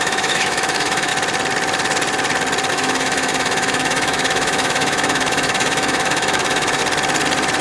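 Film projector running: a steady, rapid mechanical clatter with a constant hum.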